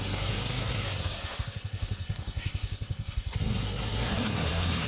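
Quad (ATV) engine wading through a deep mud bog. It is revved for the first second or so, drops to a lumpy idle, then is revved again for about a second and a half near the end before falling back.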